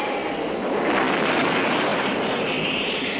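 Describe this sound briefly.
Bombing from an air raid.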